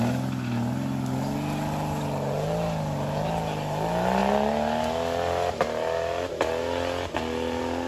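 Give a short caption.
Off-road 4x4's engine revving under load as it climbs a steep dirt trail, its pitch rising and falling with the throttle, with scattered sharp knocks.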